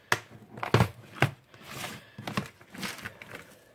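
Clear plastic diamond-painting storage box being unlatched and opened and a small drill container lifted out: several sharp plastic clicks and knocks with soft rustling between them.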